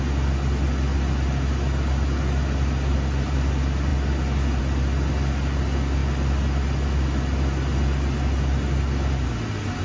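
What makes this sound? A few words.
machine hum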